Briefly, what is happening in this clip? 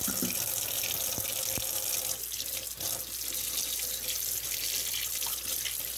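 Kitchen tap running steadily into a stainless steel sink, the stream splashing over pieces of parboiled chicken being rinsed by hand.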